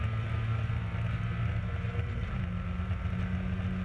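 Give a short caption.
Mazda MX-5 race car's four-cylinder engine at racing speed, heard from an onboard camera; its pitch drops and climbs back again and again as the driver brakes, changes gear and accelerates through corners.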